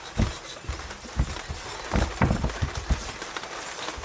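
Irregular dull knocks and rubbing as a motorcycle's generator cover is handled and wiped out with a rag on a workbench, a cluster of knocks about two and a half seconds in, over a steady hiss.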